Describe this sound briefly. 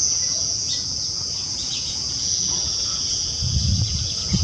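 Steady high-pitched insect drone of cicadas or crickets, with a few short bird chirps.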